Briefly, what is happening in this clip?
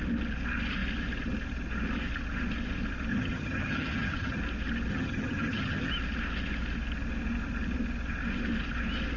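Sailing yacht's inboard engine running steadily as the boat motors along.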